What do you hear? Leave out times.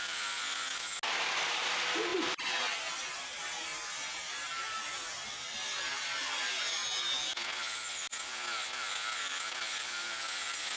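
Angle grinder with a flap disc grinding a steel axle tube, smoothing off the remains of cut-away leaf spring pads: a steady high whine over a rasping scrape.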